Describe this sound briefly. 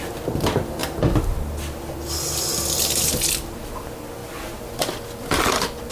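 Scattered knocks and clinks of kitchen utensils and bowls being handled on a counter.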